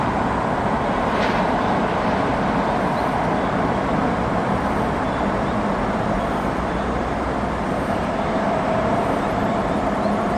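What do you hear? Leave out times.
Steady rushing of a swollen, muddy river in flood, an even noise that holds at one level throughout.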